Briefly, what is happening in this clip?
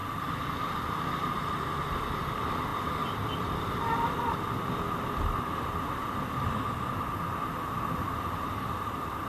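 Steady vehicle and wind noise from riding a motorcycle through city traffic, with a constant high hum.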